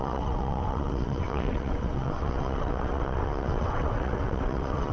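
Strong wind roaring over the action camera's microphone, mixed with the rush of breaking surf as a kiteboard rides out through storm foam.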